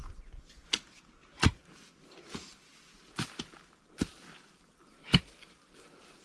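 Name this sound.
hoe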